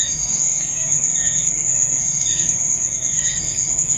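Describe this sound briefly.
A steady high-pitched insect trill throughout.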